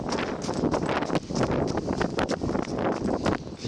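Footsteps crunching on a shingle beach: a dense, irregular run of pebble crunches, with wind buffeting the microphone.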